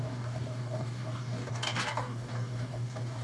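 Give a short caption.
Dishes being handled in a kitchen sink: water sloshing.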